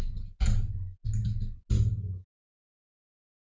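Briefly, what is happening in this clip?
Typing on a computer keyboard.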